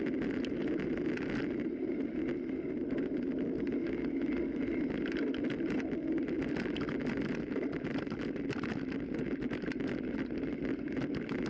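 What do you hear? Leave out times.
Bicycle being ridden over rough ground: a steady rumble of tyres and wind, with frequent small rattles and knocks from the bike.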